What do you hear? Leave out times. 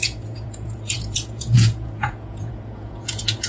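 Clicks and small knocks of a large transforming robot figure's parts being worked by hand at a tight joint. The clicks come in short clusters.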